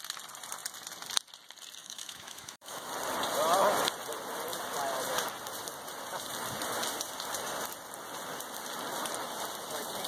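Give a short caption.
Dense, rain-like crackling and popping from a glowing lava flow pushing into burning trees and brush.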